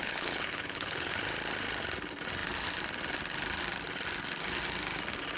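Longarm quilting machine running steadily as its needle stitches through a quilted fabric panel, dipping briefly a little past two seconds in.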